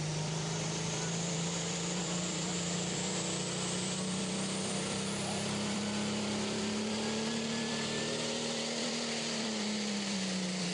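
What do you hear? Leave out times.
Turbocharged diesel engine of a Super Farm class International pulling tractor running flat out down the track, with a rising turbo whine.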